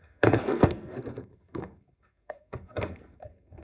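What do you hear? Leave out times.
Thuds and knocks of a hair straightener and small items being handled and set down on a tabletop.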